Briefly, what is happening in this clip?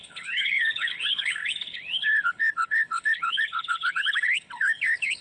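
Busy birdsong: several birds chirping and trilling without pause.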